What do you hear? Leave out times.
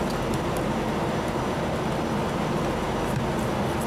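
Steady whirring of a room air conditioner, with hands working soft polymer clay and peeling a thin plastic texture sheet off it.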